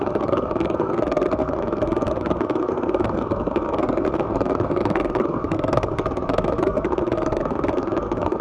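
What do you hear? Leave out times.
Motorcycle engine running steadily while riding along at an even pace, with wind noise on the microphone.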